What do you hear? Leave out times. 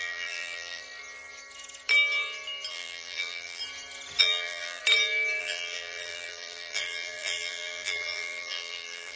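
Chimes ringing.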